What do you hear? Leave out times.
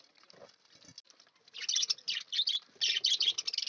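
A group of budgerigars chirping and chattering in bursts, with wings fluttering as birds land at the food bowl.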